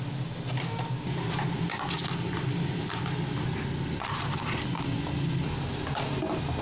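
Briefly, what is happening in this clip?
Metal takoyaki picks clicking and scraping against the takoyaki pan as cooked balls are flicked out and dropped into a paper box, in many short irregular taps over a steady low hum.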